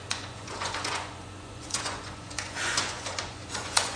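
DTF film printer running: a steady hum with scattered sharp clicks and short mechanical whirs from its feed and carriage mechanism.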